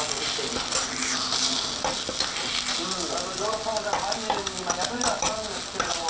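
Takoyaki batter sizzling in an electric takoyaki pan while two metal skewers scrape and stir through it to turn the balls, tapping the pan's moulds with sharp clicks every so often.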